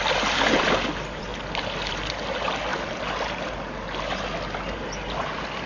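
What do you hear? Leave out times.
Water splashing and sloshing as someone wades through a shallow, rocky river, over the steady flow of the stream.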